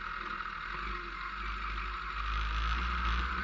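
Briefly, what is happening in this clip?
Motorcycle riding at road speed, with steady wind rush over the camera microphone and the engine note coming and going.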